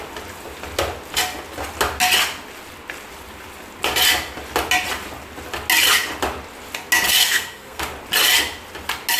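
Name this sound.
ladle in pot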